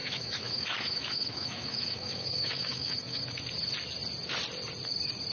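Steady chorus of night insects, a continuous high shrill trilling, with a few soft scuffs mixed in, the clearest about half a second in.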